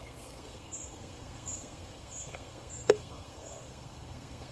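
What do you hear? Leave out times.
A few sharp knocks and clinks of camp cooking gear.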